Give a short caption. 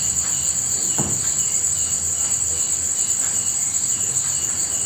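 Crickets chirping in a steady, high-pitched chorus.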